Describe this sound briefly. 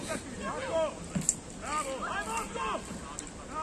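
Shouting voices of players and coaches across an open football pitch, the words too far off to make out, with a couple of sharp knocks.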